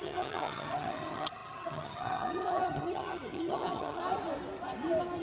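Untranscribed voices calling out in a large arena hall, steady through the whole stretch, with a single sharp knock about a second in.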